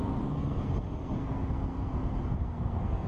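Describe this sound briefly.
Motorcycle engine running at low road speed, its pitch rising and falling several times with the throttle, under heavy wind noise on the camera microphone.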